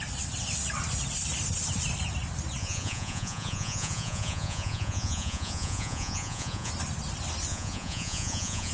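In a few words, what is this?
young animals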